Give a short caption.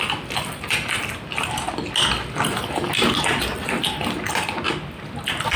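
Close-miked chewing and wet mouth sounds: irregular smacks and clicks as food is picked up by hand and eaten. A couple of short low vocal sounds come in between.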